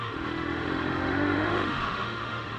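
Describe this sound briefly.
A 140cc Atomic pit bike's single-cylinder four-stroke engine, ridden on a dirt track, revving up and easing off again and again as the throttle is opened and closed. A few knocks and rattles come from the bike over the rough ground.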